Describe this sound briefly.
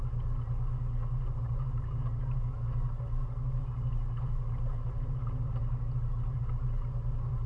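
Mariner 20 hp outboard motor running at a steady cruising speed, a constant low drone that never changes in pitch or level.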